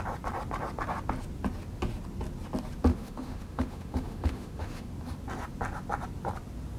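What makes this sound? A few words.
paintbrush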